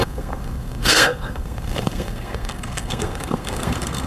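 A thump as a stack of binders and papers is dropped onto a leather office chair, followed about a second later by a short, breathy rush of noise.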